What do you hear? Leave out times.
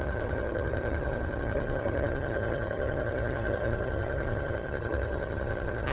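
Small electric blower running steadily, forcing air into a homemade used-engine-oil burner: a constant motor hum with a steady whine over it.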